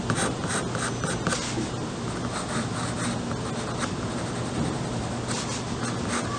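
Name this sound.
pencil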